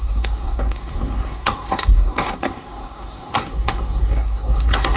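Scattered light clicks and taps from small metal-framed wooden parts boxes with glass lids being handled and set down among one another, with a quick run of several clicks near the end.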